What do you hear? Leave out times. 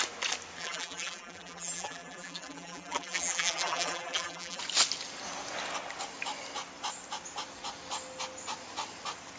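A dog panting in a quick, steady rhythm as it swims, with water sloshing around it.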